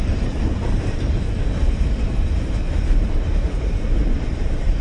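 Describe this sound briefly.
Double-stack intermodal freight train's well cars rolling past, steel wheels on rail making a steady low rumble.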